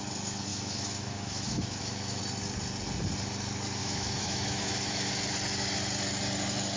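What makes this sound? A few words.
lawn mower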